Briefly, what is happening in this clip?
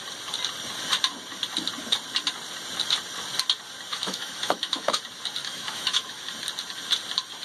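Stone flour mill (chakki) running, driven by an old black diesel engine: a steady mechanical clatter with frequent sharp rattling clicks.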